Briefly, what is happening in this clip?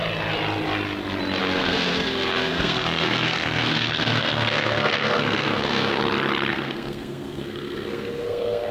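Propellers and piston engines of two Van's RV-8 aerobatic aircraft droning as they fly a formation pass.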